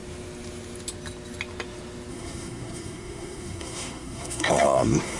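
Small metal parts of a pulse furnace's flapper valve assembly being handled and cleaned: faint scattered clinks and ticks over a steady low hum, then a short pitched sound and a single sharp metallic click near the end.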